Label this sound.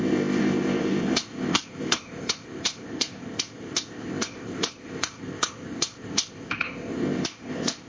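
hammer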